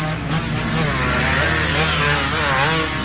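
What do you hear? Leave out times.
Dirt bike engines revving hard over a steady low running note, their pitch rising and falling again and again as the rear wheels spin in deep mud with the bikes bogged down.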